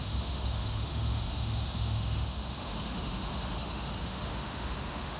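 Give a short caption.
Outdoor ambience of insects droning steadily over a low rumble.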